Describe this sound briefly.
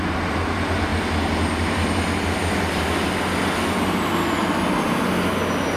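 A Transport for Wales multiple-unit passenger train pulling in and running past close by, its engine and wheel noise growing louder.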